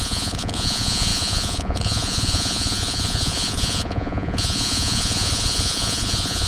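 Magda Pro line-counter trolling reel being cranked steadily, its gears clicking in a fast, even rhythm as line is wound back in against a hooked king salmon. A steady low hum runs underneath.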